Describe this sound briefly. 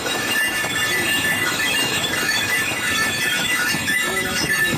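Harness bells on a Percheron jingling steadily as she pulls a wagon, over the wagon's rumble and rattle on the snowy track.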